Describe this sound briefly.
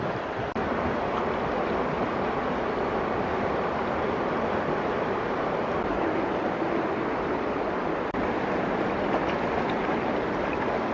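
Steady rushing of flowing river water, an even noise that holds at the same level throughout.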